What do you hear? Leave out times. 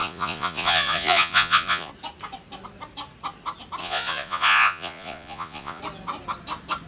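Indian country hen (natu kodi) cackling.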